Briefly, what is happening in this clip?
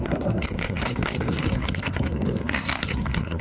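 Steady rush of wind over the microphone of a camera riding on a moving road bicycle, with road-bike tyres rolling on asphalt.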